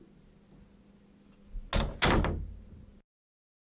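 A door shutting: a click and then a heavier thud about two seconds in, fading away, over a faint steady hum. The sound then cuts off to silence.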